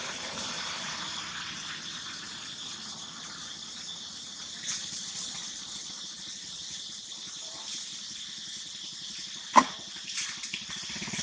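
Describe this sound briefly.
Steady high buzz of insects in the forest.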